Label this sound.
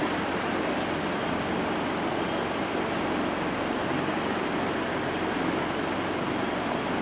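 jet engine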